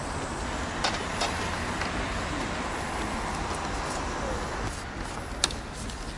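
Steady rumble of road traffic, with a few light clicks as gloved hands work a coaxial antenna cable and its fittings on a satellite dish motor; the sharpest click comes about five and a half seconds in.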